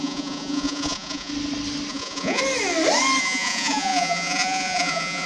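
Handheld grinder with a cutting disc slicing into the old steel bearing race stuck on a front wheel hub, notching it so it can be cracked off with a chisel. Its whine is quieter and lower at first; about two seconds in it dips, then speeds up and gets louder, its pitch sagging and wavering as the disc bites into the metal.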